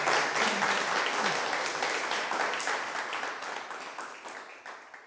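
Audience applauding, starting strong and dying away over about five seconds.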